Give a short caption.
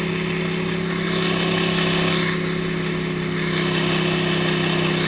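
Gator-Tail surface-drive mud motor's Vanguard air-cooled engine running hard and steady, pushing the boat through a shallow, muddy slough.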